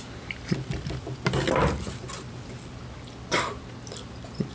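A man coughing and clearing his throat in reaction to a mouthful of bad-tasting celery. One loud cough comes a little under two seconds in and a weaker one comes later.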